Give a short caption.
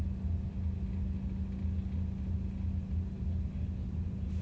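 Mercedes-Benz OC500LE CNG bus heard from inside the passenger cabin, its gas engine running with a steady low rumble and a constant hum held at one pitch.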